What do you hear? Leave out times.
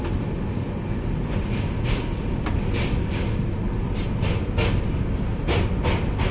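A train running across a steel girder railway bridge, heard from inside the coach: a steady, loud rumble with frequent, irregularly spaced clicks and knocks from the wheels on the track.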